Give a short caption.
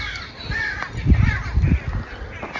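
A group of crows cawing over and over in the trees, many overlapping harsh calls.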